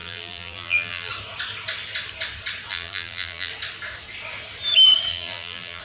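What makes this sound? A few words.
scissors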